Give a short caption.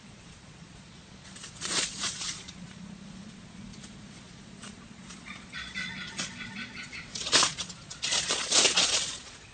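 Red junglefowl clucking.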